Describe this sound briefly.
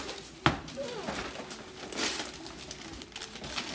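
Wrapping paper being torn and crinkled by hand, in irregular rustling bursts.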